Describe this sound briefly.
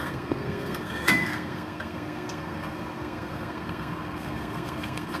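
Steady hum of a switched-on Multipro MIG-MMA/TIG 160A-SC inverter welding machine, its cooling fan running.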